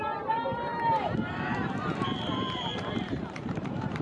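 Spectators at a football game shouting during the play, then a referee's whistle blown once, a steady high tone lasting about a second, near the middle.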